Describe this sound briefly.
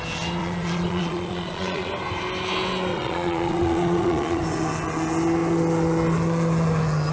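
Radio-controlled aerobatic model airplane flying at a distance, its motor and propeller making a steady drone whose pitch drifts up and down a little as it manoeuvres. It sounds healthy and smooth.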